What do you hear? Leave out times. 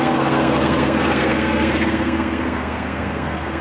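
North American B-25J Mitchell's two Wright R-2600 Cyclone radial piston engines and propellers droning through a display pass.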